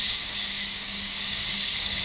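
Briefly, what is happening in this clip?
Motorboat engine running at a steady pitch while under way, with water rushing past the hull.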